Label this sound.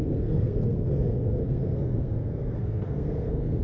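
wind noise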